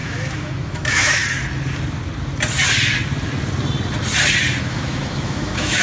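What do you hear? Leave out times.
Peanuts and hot sand being stirred in a large metal wok.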